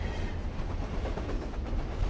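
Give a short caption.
Double-stack intermodal well cars of a freight train rolling past close by: a heavy steady rumble with the wheels clacking over the rail joints.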